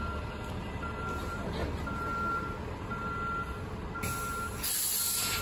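Backup alarm of an articulated Muni bus beeping about once a second, over a steady low rumble. About four and a half seconds in comes a loud burst of air-brake hiss, and the beeping stops soon after.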